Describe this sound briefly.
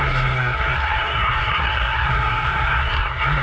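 Motorcycle engine running under way.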